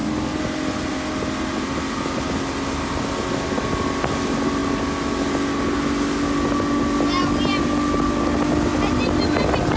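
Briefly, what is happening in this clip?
Evinrude Intruder outboard motor running at speed over the hiss of the wake and wind on the microphone.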